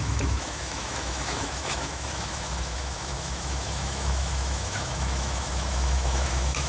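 King oyster mushrooms with lemongrass and chili sizzling steadily in a stainless steel frying pan, with a little added water helping them cook through. Chopsticks click sharply against the pan twice near the end.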